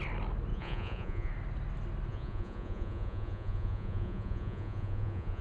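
Silkie rooster calling: a short pitched call at the very start and a second, falling call about half a second in, over a steady low hum.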